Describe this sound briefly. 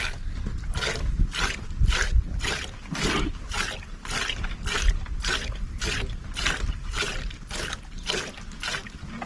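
A sheep being milked by hand.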